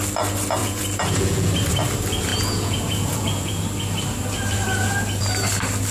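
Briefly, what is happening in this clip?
Small birds chirping and twittering in the background over a steady low hum.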